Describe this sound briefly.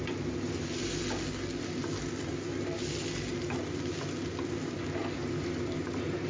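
Cubed pork ribs sizzling and bubbling in liquid in a non-stick wok, stirred with a spatula that clicks against the pan now and then. A steady low hum runs underneath.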